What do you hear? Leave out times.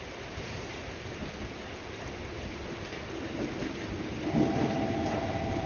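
Steady rain, with a 415 series electric train approaching and growing louder.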